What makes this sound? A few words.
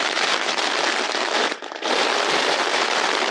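rain on tent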